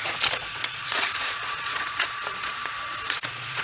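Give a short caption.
Sheets of paper rustling and snapping as they are handled, with several sharp crackles, over a steady faint hum and whine from an Ender 3 V2 3D printer.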